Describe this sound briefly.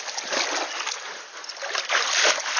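Creek water splashing and sloshing irregularly as a dog wades through the shallows, over the steady trickle of the stream.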